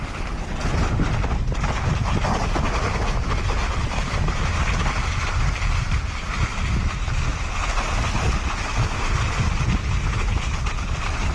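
Mountain bike rolling downhill over a thick layer of dry fallen leaves: steady tyre crunch and rustle under heavy wind buffeting on the action-camera microphone, with a few brief knocks from the bike over bumps.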